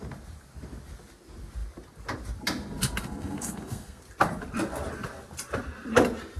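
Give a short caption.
Walking through rooms with a handheld camera.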